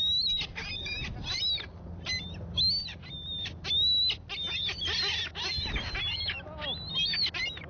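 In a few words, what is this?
gull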